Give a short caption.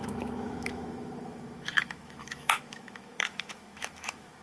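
AA batteries being fitted into a plastic remote control's battery compartment: a scatter of small sharp clicks and taps as the cells press against the spring contacts and plastic casing.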